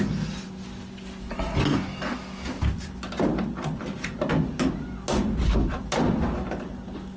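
Scattered clicks and knocks of hand work on a dryer's plastic-and-metal control console as the old timer/selector switch is worked off its mounting, the sharpest knocks about one and a half seconds in and twice more around four and a half to five and a half seconds in.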